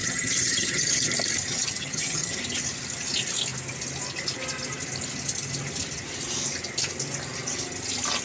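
Tap water running and splashing as raw chicken leg pieces are washed, with one sharp knock near the end.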